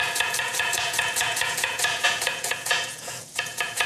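Chef's knife slicing an onion thinly on a wooden cutting board: quick, even taps of the blade on the board, about four or five a second, with a brief pause about three seconds in.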